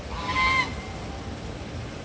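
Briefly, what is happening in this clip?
A goose honking.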